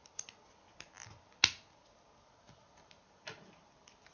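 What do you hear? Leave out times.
Plastic K'nex rods and connectors being snapped together by hand: irregular clicks and snaps, a handful louder than the rest, with soft handling of the pieces in between.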